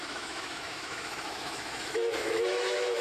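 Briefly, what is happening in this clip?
Steam locomotive 5917 approaching with its train and growing steadily louder, its exhaust and wheels on the rails filling in as it nears.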